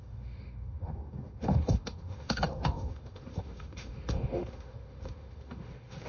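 A few sharp knocks and clatters, the loudest about two seconds in, over a steady low hum.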